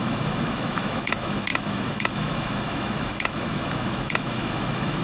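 Computer mouse button clicking five times, short sharp clicks spaced unevenly over a few seconds, over a steady low background hum.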